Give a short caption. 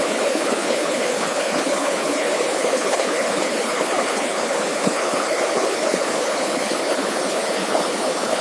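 A small waterfall pouring into a rocky stream pool: a steady, even rush of water.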